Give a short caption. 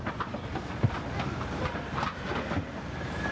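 Irregular knocks and clanks from a crowded pig transport trailer, pigs shifting against its metal sides and floor, over a steady low noise.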